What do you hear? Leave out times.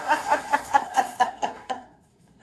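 A person laughing hard in rapid bursts, in two spells.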